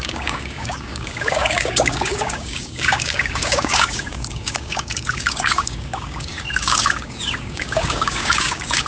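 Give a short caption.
Water trickling and splashing in irregular bursts.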